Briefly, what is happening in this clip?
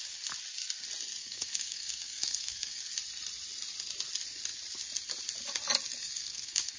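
Food sizzling in a hot pan, with scattered small pops.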